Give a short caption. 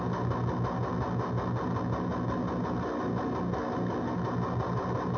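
Electric guitar played through a JHS Bonsai overdrive pedal into an amplifier: a thick, steady, heavily distorted buzzing sound.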